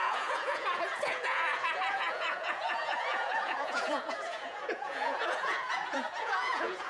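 A man and a woman wailing and sobbing loudly in exaggerated comic fright, a continuous crying that sounds close to laughter.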